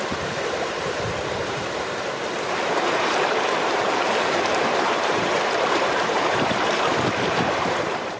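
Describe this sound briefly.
Shallow rocky creek rushing over stones in small rapids.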